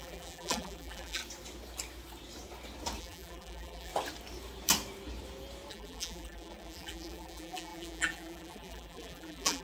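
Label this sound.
kitchenware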